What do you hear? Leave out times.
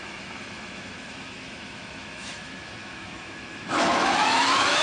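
American Pacemaker engine lathe (10 HP) with a steady low machine hum.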